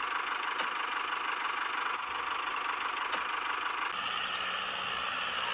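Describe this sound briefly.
Small electric gear motors of toy tractors whirring steadily as they drive.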